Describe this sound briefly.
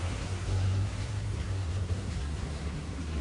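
Steady hiss of rain falling on a wet street.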